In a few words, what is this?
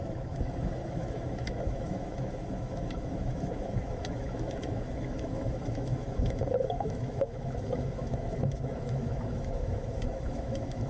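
underwater ambience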